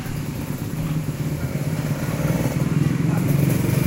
Bunyi no.5 motor lewat
motorcycle, motor, motorbike, engine